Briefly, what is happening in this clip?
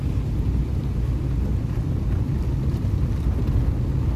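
Vehicle driving on a wet dirt road in rain, heard from inside the cabin.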